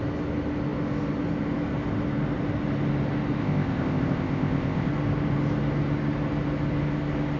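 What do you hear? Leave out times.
Inside a moving car: steady engine and road noise with a constant hum.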